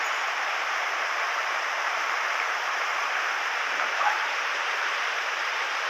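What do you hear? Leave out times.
Mountain stream rushing over a shallow, stony riffle: a steady hiss of running water.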